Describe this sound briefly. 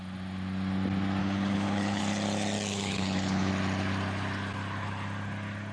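The 5.9-litre 24-valve Cummins inline-six turbodiesel of a 2000 Dodge Ram 2500 driving past.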